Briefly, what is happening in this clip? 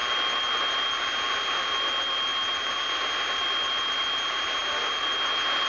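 Steady drone of a light aircraft's engine and cabin noise in cruise, with a steady high-pitched whine running over it.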